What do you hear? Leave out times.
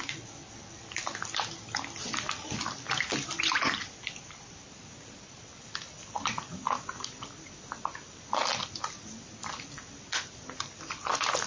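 A slightly soaked bar of 72% laundry soap squeezed and rubbed in wet hands in a bowl of water, giving scattered squelches and wet clicks.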